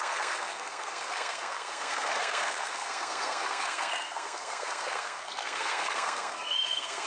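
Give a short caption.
Surf washing and breaking against rocks in repeated swells.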